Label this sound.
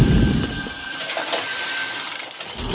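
rumble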